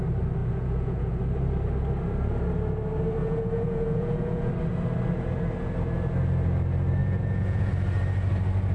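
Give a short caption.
Car engine running under way.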